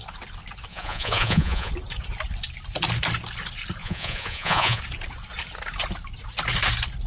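Water lapping and trickling against the hull of a boat, in irregular small splashes about once a second over a steady low rumble.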